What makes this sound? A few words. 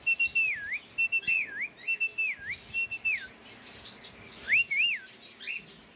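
cockatiel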